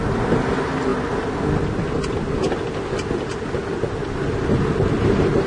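Steady low rumble of a truck's engine and road noise heard from inside the cab while driving.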